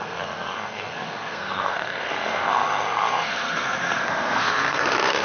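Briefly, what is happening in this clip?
Several vintage motocross bikes' engines running around a dirt track, their pitch rising and falling as the riders open and close the throttle.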